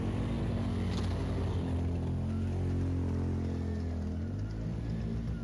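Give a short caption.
Motorcycle and car engines revving as they push through deep floodwater, over the wash of splashing water.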